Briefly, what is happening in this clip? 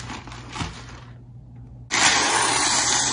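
Parchment paper being pulled off the roll and spread on a table, a steady papery hiss.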